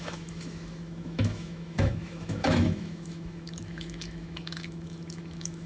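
Hands kneading raw chicken in a thick yogurt tandoori marinade in a bowl: soft wet squishing, with two sharp thumps a little after one and a half seconds in, the second the louder, over a steady low hum.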